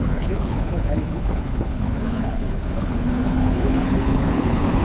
Plaza Riosinho, Bolivia - Plaza Riosinho
por Fernando Hidalgo
Our Lady of Peace, Bolivia, 8 August 2013, 09:33